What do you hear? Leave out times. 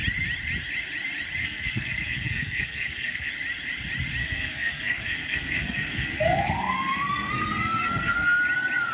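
Fire engine on an emergency run sounding its warning devices.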